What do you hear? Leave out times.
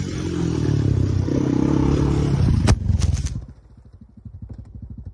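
Honda TRX250X quad's single-cylinder engine running while ridden over grass, its note rising and falling with the throttle.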